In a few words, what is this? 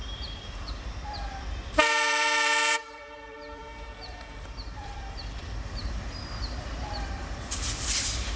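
train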